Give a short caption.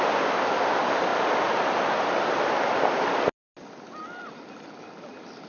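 Fast river water rushing over rocks, a steady, even noise.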